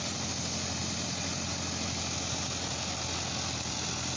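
Mahindra Arjun Novo 605 DI-i tractor's diesel engine running steadily under load while it drives a rotavator through flooded mud to puddle a paddy field.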